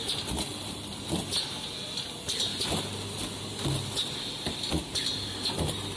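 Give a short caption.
Automatic maxi roll paper shrink-wrapping machine running.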